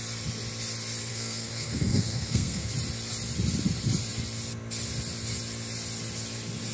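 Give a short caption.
Pneumatic spray gun hissing as it sprays sanding sealer onto plywood.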